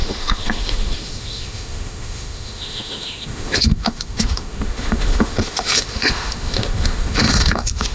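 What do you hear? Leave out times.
Handling noise from a camera strapped to a running Border Collie: irregular knocks and rubbing against the mount over a low rumble, with paw falls and brushing through moss and twigs on the forest floor.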